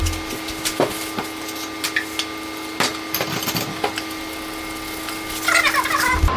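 Light clicks and knocks of a paper towel roll and a metal can being picked up and put down on a car's bonnet, with a sharp knock about two and a half seconds in. Just before the end, a heat gun's steady blowing with a thin whine cuts in.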